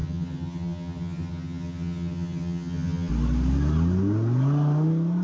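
A sports car engine revving: the pitch sinks at the start, then climbs steadily for a couple of seconds before dropping sharply near the end and settling back to a steady low idle.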